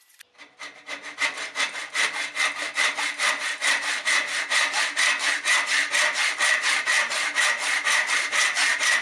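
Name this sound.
hand saw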